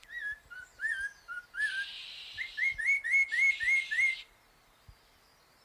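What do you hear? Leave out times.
Chestnut-hooded laughingthrush singing.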